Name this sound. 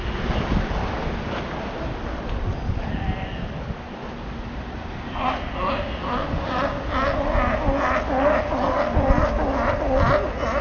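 wind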